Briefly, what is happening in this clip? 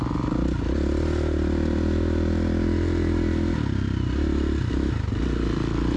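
KTM 350 EXC-F's single-cylinder four-stroke engine running under load along a dirt trail, heard from on the bike.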